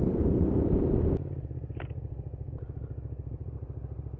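Honda VTR250 V-twin motorcycle riding along at road speed, then, after a sudden cut about one and a half seconds in, the same engine running at low revs with a steady, fast low beat.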